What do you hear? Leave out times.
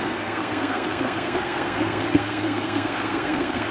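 Shallow creek running steadily over a rocky riffle.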